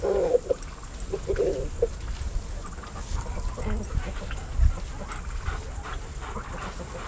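Chickens clucking in short repeated calls, loudest in the first two seconds, over a low rumble, with a single knock about five seconds in.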